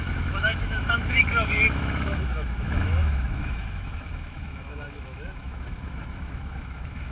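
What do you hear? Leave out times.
A dune buggy driving on a beach: its engine runs steadily under wind noise on the outside-mounted camera.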